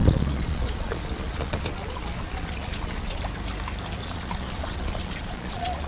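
Outdoor night ambience: faint, indistinct voices of other people over a steady low rumble. The rumble swells briefly at the very start, and small ticks and rustles run through it.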